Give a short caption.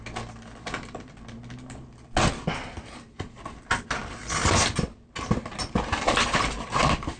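Cardboard trading-card trial deck box being worked open by hand: short rustling tears and scrapes of paperboard.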